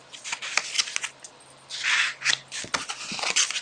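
Pages of a handmade junk journal being turned by hand: soft paper rustles and light taps, with a brief swish of a page about two seconds in.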